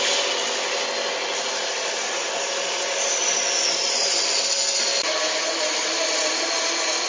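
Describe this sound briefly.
Band saw running and cutting through a bark-covered log, a steady sawing hiss throughout.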